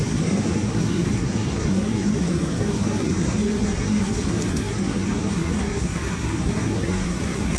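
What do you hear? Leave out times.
Boeing 737-800 heard from the cabin on its landing rollout: a steady rumble of the engines and the wheels rolling on the runway.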